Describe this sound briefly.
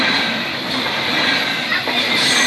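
ICE high-speed train passing close by at speed: a loud, continuous rush of wheels on rail and air that rises and falls in waves as the coaches go past.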